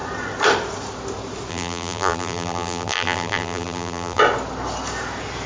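Four sharp metallic clinks about a second apart, from a 1 3/16-inch socket and wrench being worked on the steel hollow bolt of a tractor's hydraulic oil strainer.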